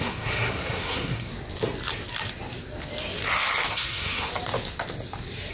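Handling noises as things are moved about on a tabletop: scattered light clicks and taps, with one short scraping rustle about halfway through.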